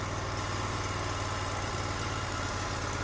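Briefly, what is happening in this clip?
Wood-Mizer portable sawmill's engine running steadily at idle, with a low, even pulsing hum.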